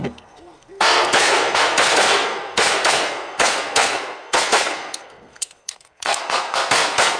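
Rapid semi-automatic pistol fire: well over a dozen shots in quick pairs and strings, each with a ringing echo, with a short break about five and a half seconds in.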